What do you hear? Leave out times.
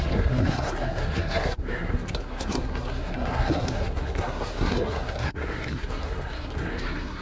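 Seawater splashing and sloshing as whole albacore tuna are dunked and swished alongside a boat to rinse off the blood after bleeding.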